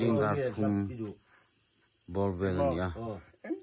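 A person speaking in two short stretches, with a steady high chorus of crickets chirping behind the voice and through the pause between.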